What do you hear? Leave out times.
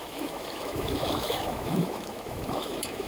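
Fast river current rushing over a stony bed as a steady wash of water noise, with scattered sharp clicks at irregular intervals.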